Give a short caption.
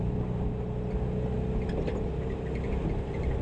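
Willys M38 jeep's four-cylinder flathead engine pulling the jeep along the road, rising in pitch as it accelerates.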